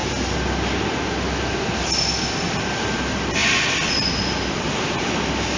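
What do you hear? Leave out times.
Rotary beer filling machine of a bottling line running with PET bottles: a steady dense mechanical clatter and low hum.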